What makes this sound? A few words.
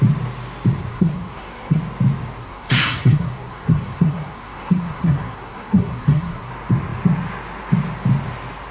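thumping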